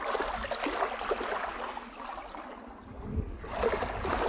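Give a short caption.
A calm sea lapping at a pebble shore.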